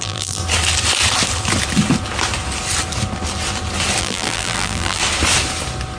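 Hands handling packaging: scattered rustles, clicks and knocks from plastic landing-pad legs, a cardboard box and bubble wrap, the loudest about a second in and about five seconds in. A faint low hum runs under it.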